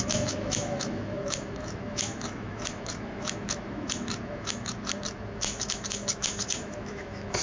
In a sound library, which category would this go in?
Soundscapes > Indoors